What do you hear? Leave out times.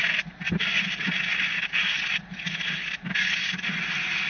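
Sandpaper rubbed by hand over a plywood block: faint, uneven scraping strokes with short pauses between them.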